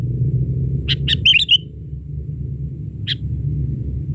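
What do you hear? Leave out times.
Sooty-headed bulbul calls.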